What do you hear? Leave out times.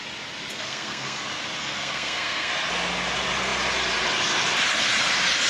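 Steam locomotive approaching.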